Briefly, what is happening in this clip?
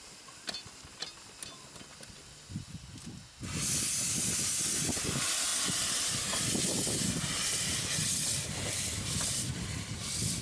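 Narrow-gauge steam locomotive venting steam in loud hissing spells.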